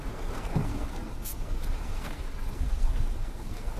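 Steady low rumble of wind on the microphone with water washing around a boat at sea.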